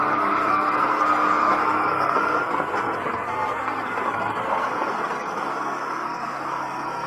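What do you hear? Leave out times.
Honda NT700V's V-twin engine running under way.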